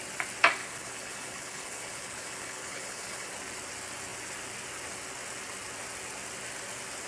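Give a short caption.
Shrimp and garlic sizzling steadily in a hot, uncovered frying pan as their moisture cooks off. A wooden spatula stirs them.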